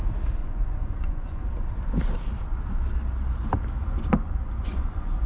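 Car engine idling: a steady low rumble, with a few light knocks or clicks partway through.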